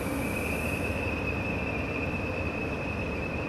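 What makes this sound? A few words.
train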